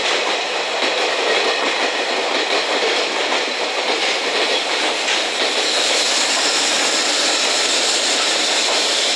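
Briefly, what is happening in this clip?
Long freight train of container wagons rolling past with a rhythmic clickety-clack of wheels over rail joints.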